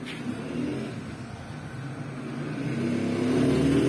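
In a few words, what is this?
vehicle engine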